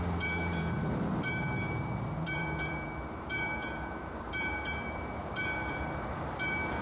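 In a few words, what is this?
crossing bell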